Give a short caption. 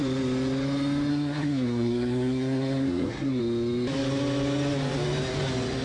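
Two-stroke ATV engines at full throttle in a drag race, heard from on board the Kawasaki Tecate 4 with the Yamaha Blaster running alongside. The engine note climbs and drops back in pitch at each of about five upshifts.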